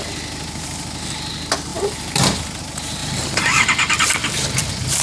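Off-road vehicle engines running at low revs during a tow-strap recovery out of mud, getting louder in the second half. Two sharp knocks about one and a half and two seconds in, and a brief fast rattle around three and a half seconds in.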